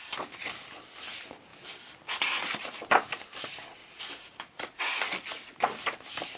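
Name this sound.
book pages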